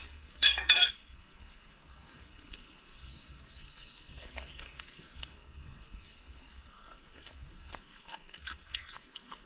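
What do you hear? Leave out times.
Steady high-pitched drone of forest insects.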